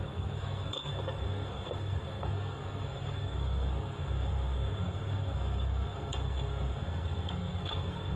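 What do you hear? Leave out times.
Scattered sharp metal clicks and clinks as clutch steels and a drum are seated by hand into a CD4E automatic transmission case.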